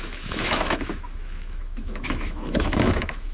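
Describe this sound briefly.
Boots crunching through snow and gear rustling, with a few knocks.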